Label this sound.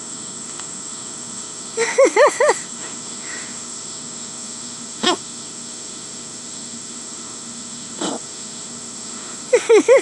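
dog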